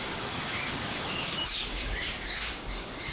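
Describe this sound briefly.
Forest birds chirping and calling, many short high notes over a steady hiss of forest background.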